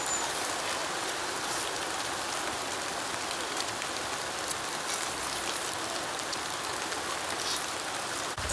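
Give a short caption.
A steady hiss of outdoor background noise with a few faint scattered clicks.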